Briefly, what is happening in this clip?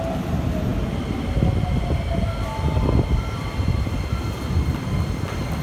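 Keikyu 1000 series electric train pulling into a station and braking.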